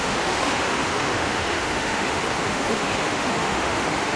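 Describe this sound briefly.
River water rushing over a shallow sloping rock ledge, a steady rush of white water.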